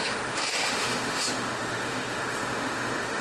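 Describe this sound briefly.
Plastic zip-top bag crinkling and a spatula scraping as flour is scooped out of the bag. The sounds come in short bursts.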